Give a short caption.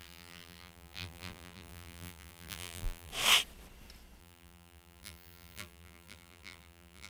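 Cleaning rod pushing a dry patch through a rifle barrel: quiet scattered clicks and taps of the rod and jag.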